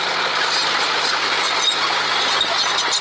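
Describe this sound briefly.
A small dump truck's engine runs steadily while its raised tipper bed empties a load of soil.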